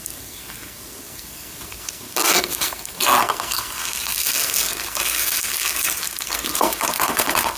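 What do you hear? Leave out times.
A plastic avocado-shaped container being handled and its contents scraped out with fingers, giving sharp crinkling and scraping noises.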